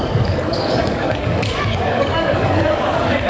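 Futsal ball being kicked and hitting the hard court floor a few times, sharp knocks ringing out in a large echoing sports hall over a steady bed of spectators' chatter and players' shouts.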